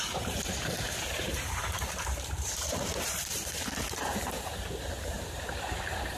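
Irregular crackling and snapping of a burning brush and grass fire, sharp clicks scattered throughout. A louder, busier stretch comes about two and a half seconds in.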